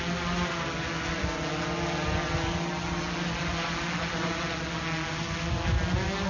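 DJI Inspire 1 quadcopter's four motors and propellers running with a steady, multi-pitched buzzing hum as it climbs away. A few low thumps come near the end.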